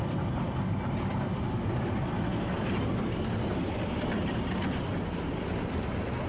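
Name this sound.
truck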